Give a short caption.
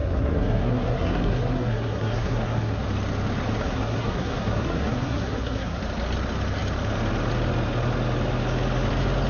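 Car engine running while driving, with road noise.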